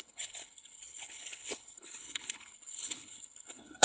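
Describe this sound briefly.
Dry leaves, twigs and brush rustling and crackling as a hand pushes through undergrowth to pick up a fallen fruit, with a few sharp snaps or knocks.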